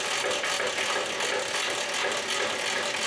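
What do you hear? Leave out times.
Drill press table being cranked down its square column, the crank and lifting gear giving a steady run of rapid mechanical clicks and rattles.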